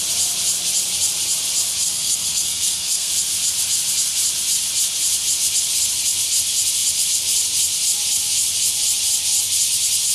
Longsheng Rd., Guanshan Township - Cicadas sound
Cicadas sound, Traffic Sound, Very hot weather
Zoom H2n MS+ XY